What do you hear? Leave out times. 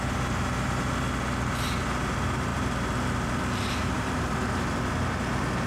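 A steady low mechanical rumble, like a heavy engine or machinery running, with a few faint brief hisses over it.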